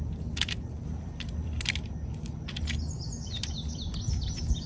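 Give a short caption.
Scattered small plastic clicks of .68 caliber PepperBall rounds being pressed into a PepperBall TCP magazine by hand.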